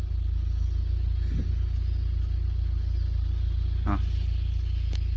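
Car engine idling, a steady low rumble. A faint bird chirp comes near the end.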